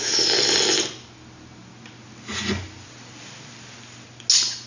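A loud cupping slurp: coffee sucked hard off a spoon with a rush of air to spray it across the palate. A shorter breathy sound follows about two and a half seconds in, and a single sharp click comes near the end.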